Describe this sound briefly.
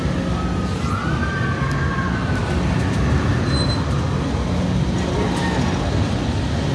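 Tomorrowland Transit Authority PeopleMover ride vehicle moving along its elevated track.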